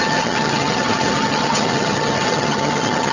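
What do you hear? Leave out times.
Steady machine hum with a constant high-pitched whine, and a few faint light clicks.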